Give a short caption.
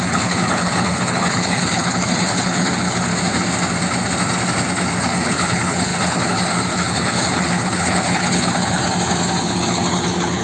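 Bizon Sampo combine harvester with hydrostatic drive running at work: a steady diesel engine and machinery drone.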